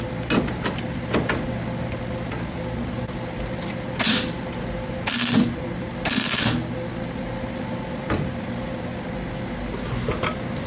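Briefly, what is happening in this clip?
MIG welder tacking a steel patch panel into a rusted truck wheel arch.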